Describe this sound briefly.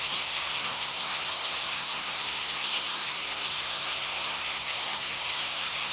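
Steady rain: an even hiss of rainfall with scattered ticks of single drops.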